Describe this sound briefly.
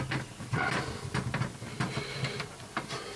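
Scattered small metallic clicks and taps of a screwdriver and screws against the sheet-metal chassis of a VHS/DVD recorder being taken apart.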